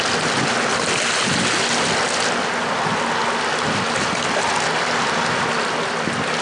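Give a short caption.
Wind rushing on the microphone over the moving water of a fast-flowing river.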